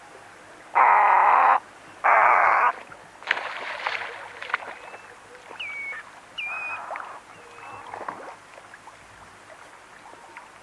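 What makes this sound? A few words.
heron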